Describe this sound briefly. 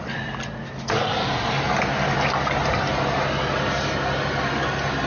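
Drain jetter hose working under standing wastewater in a blocked interceptor chamber: water gurgling and bubbling over a steady low hum of the jetting machine.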